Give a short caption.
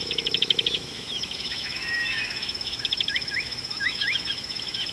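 Birds calling over a steady high insect whine.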